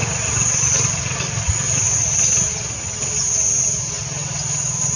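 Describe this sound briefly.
Forest insect chorus: a steady high-pitched drone that wavers up and down in a slow, regular wave, over a low rumble.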